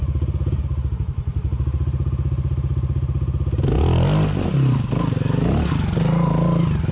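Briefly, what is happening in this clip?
Beta trials motorcycle engine idling steadily close by.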